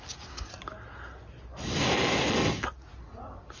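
A single breath blown hard through the rubber hose of a furnace's inducer pressure switch, a burst of rushing air lasting about a second, beginning about two seconds in. It is a check that the hose is clear of blockage such as cobwebs.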